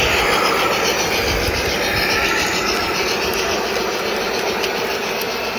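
G scale model freight train rolling past close by, its wheels running steadily on the track.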